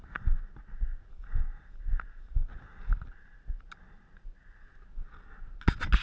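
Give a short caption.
Footsteps and rustling as a paintball player moves through dry grass and brush.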